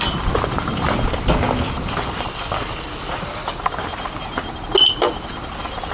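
Footsteps on a station platform, then about five seconds in a lift call button is pressed: two sharp clicks a quarter second apart with a short high beep.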